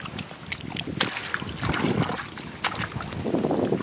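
Hands sloshing and splashing in shallow muddy water, with irregular bursts and scattered sharp clicks as they dig into the mud.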